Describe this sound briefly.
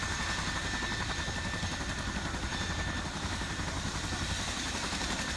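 RAF Chinook tandem-rotor helicopter running on the ground with its rotors turning: a steady, unbroken heavy rumble with a constant high turbine whine over it.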